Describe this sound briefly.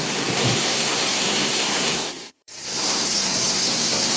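Steady rush of a forest stream's flowing water.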